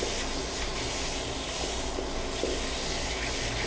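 Stainless steel push-button drinking fountain running, a steady hiss of water, with one faint click about two and a half seconds in.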